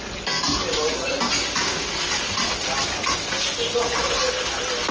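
Steady crackling hiss with a few sharp knocks, a pair about half a second in and a louder one near the end, as a plastic plate is scrubbed with a sponge and knocked against a stainless steel sink.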